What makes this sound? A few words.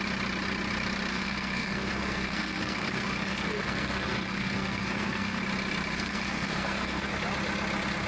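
backhoe engine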